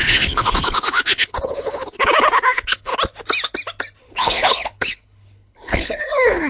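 Laughter and giggling in several short pulsing bursts, then a sharp knock and a sound sliding down in pitch near the end.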